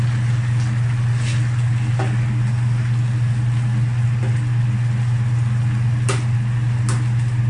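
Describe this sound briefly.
A steady low hum runs throughout, with a few sparse clicks and scrapes of a plastic spatula against a nonstick wok as bottle gourd and ground pork are stirred.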